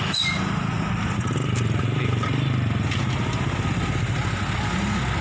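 A vehicle engine running steadily, with voices of people talking in the background.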